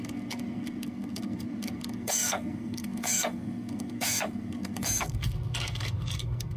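Cordless electric screwdriver running steadily as it backs screws out of a Dyson V7/V8 cyclone's plastic shroud, with short sharp squeaks about once a second. The motor stops about five seconds in.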